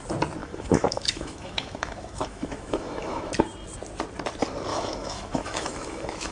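Close-miked eating sounds: a person biting into and chewing a mouthful of soft jam-and-cream pastry, with irregular mouth clicks and smacks.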